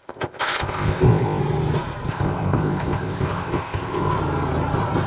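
Motorcycle engine starting up about half a second in and then running steadily, falling off near the end.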